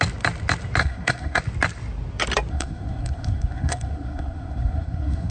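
A run of eight sharp, evenly spaced taps, about four a second, then a few weaker ones after a short pause. A tool is knocking at the rusted metal ring that holds the felt pad in the old Robbins & Meyers fan's motor, working to free it.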